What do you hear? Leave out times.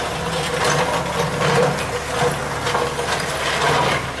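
JCB 3CX backhoe loader's diesel engine running under hydraulic load as the backhoe arm and bucket move, its pitch rising and falling, with several sharp metallic clanks.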